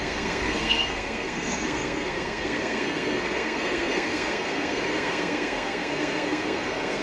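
Freight train of open-top box wagons rolling past close by on steel wheels, a steady rumbling rush of wheel and wagon noise. A brief high squeak cuts through about a second in.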